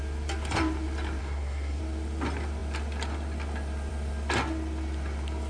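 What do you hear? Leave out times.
Excavator's diesel engine running steadily with a whine from its hydraulics and a series of sharp knocks as the bucket works the soil.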